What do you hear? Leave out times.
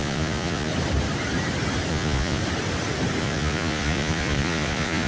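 River water rushing over boulders below a dam's open spillway, a steady, unbroken noise of white water.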